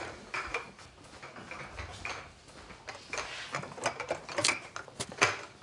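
Irregular clinks, knocks and scrapes of kitchen things being handled: a plastic crate and glass jars. The sharpest knock comes about five and a half seconds in.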